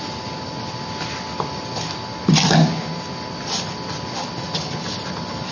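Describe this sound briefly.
Hands laying a flattened round of raw pizza dough into a non-stick frying pan and pressing it out.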